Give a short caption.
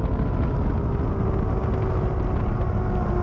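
Racing powerboat's engine winding down as the boat comes off the throttle, its note falling steadily in pitch, over a heavy rush of wind and water.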